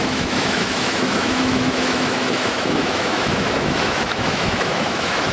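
Wind buffeting the microphone over the rush of water along the hull of a CATRI 24 trimaran under sail. A steady low hum sounds underneath and stops about three seconds in.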